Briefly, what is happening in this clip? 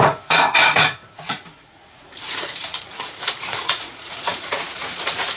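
A plate and a fork clattering.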